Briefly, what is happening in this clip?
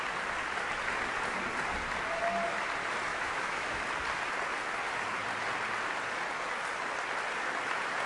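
Concert audience applauding.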